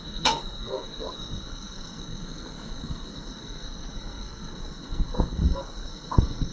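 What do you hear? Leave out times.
Steady high-pitched insect trill, with scattered light clinks and taps.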